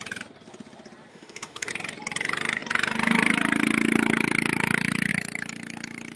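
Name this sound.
boat engine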